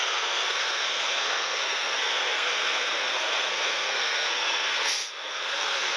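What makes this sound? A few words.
waterfall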